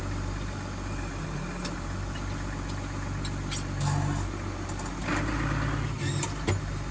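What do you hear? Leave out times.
Ford TW5 tractor's turbocharged six-cylinder diesel engine running steadily, heard from inside the cab, its drone swelling under load a few times. A few short sharp knocks and rattles come through over it.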